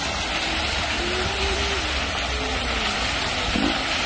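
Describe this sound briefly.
Steady rush of a small waterfall pouring into a pond, with a low rumble underneath.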